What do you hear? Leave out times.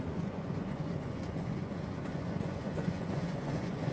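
Freight train cars rolling past: steady noise of steel wheels running on the rails, with some clacking over the rail joints.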